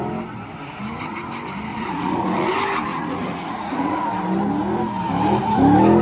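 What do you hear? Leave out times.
Cars spinning donuts on asphalt, engines revving up and down over and over with tyres skidding and squealing.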